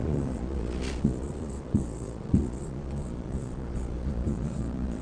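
A marker writing on a whiteboard in a run of short strokes, with three light knocks between about one and three seconds in.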